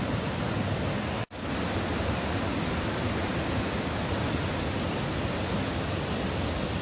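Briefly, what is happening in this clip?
Floodwater rushing, a steady even wash of noise.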